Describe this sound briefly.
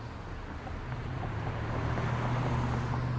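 Street traffic: vehicles passing with a rising and fading rush of tyre and engine noise.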